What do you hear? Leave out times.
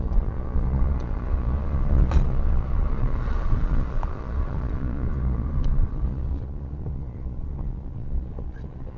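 Car driving on wet roads, heard from inside the cabin: a steady low rumble of engine and tyres.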